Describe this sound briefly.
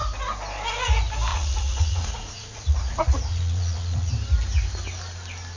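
A rooster clucking and calling as it walks.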